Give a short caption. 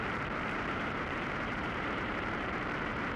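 Steady in-flight noise on a hang glider with a Mosquito power harness: a continuous, unchanging rushing drone.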